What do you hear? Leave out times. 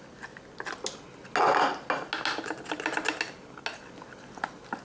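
Metal spoon scraping and clinking against an opened tin can and a plastic bowl as tuna salad is scooped out: irregular clinks.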